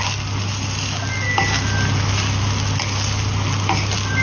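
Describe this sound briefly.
Wooden spatula stirring and scraping fried brown rice in a nonstick pan, with a light sizzle, frequent small clicks of the spatula against the pan and a few brief high squeaks. A steady low hum runs underneath.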